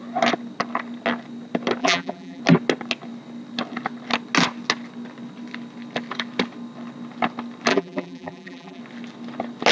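Plastic shrink-wrap being torn and crinkled off a box of hockey cards: irregular crackles and rustles with a few sharper snaps.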